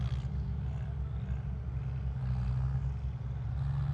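Several tractor diesel engines running together under hard acceleration in a drag race, a steady low drone, with a short hiss in the first half second.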